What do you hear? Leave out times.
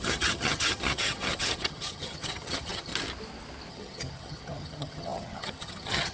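Rapid rasping back-and-forth strokes of a hand saw working wood, in three bouts, the last one the longest.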